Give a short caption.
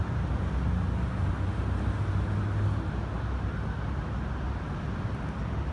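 Steady outdoor background rumble with a soft hiss, heaviest in the low end and without distinct events.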